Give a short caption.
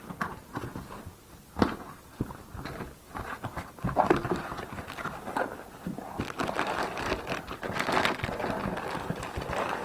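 Cardboard parcel being opened by hand: scattered crackles, scrapes and knocks of packing tape and cardboard.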